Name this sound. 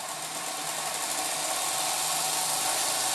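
belt sander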